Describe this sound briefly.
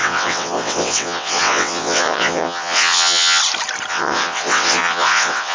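Water rushing and splashing against the hull and hydrofoil of a radio-controlled Mini40 trimaran under way, heard close up from on board: a dense, crackling spray noise that swells and eases.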